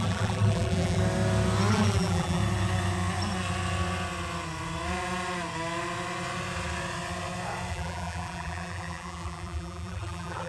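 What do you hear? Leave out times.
DJI Phantom 3 Standard quadcopter's propellers buzzing with a steady whine of several tones.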